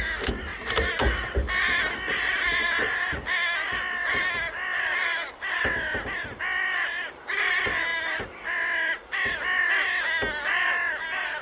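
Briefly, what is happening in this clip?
Carrion crows cawing over and over, one short call after another.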